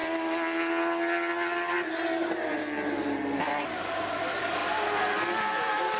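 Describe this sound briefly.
Sports-prototype race car engine running at high revs on a hillclimb, its pitch climbing and dropping sharply several times as the driver shifts gears and lifts for the bends.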